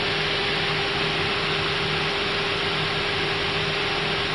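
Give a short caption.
Steady hiss with a low, even hum: the background noise of an Airbus A320 cockpit on the ground.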